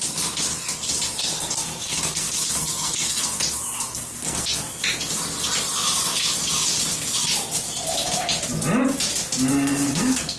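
Shower-mounted water flosser spraying into the mouth with the shower running: a steady hiss of water with crackly spattering splashes. A short voice-like sound gliding in pitch comes about eight and a half seconds in, and the water cuts off shortly before the end.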